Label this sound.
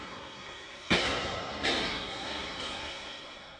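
barbell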